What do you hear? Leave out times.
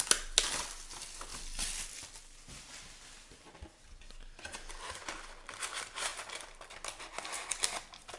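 Foil wrappers of 2020 Panini Contenders Football card packs being handled and torn open by hand.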